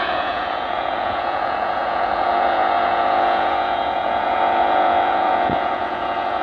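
Sony shortwave receiver tuned to 15420 kHz AM, playing static hiss with steady hums and faint wavering whistle tones, the heterodyne-like "woo-woo" noise heard in place of the expected broadcast. A single short click about five and a half seconds in.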